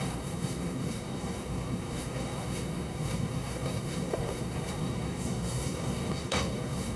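Plastic-and-metal handling of a dishwasher control board being pressed down onto its housing's plastic pins, with a small click a little past halfway and a sharp click near the end as the pins snap and lock the board in place.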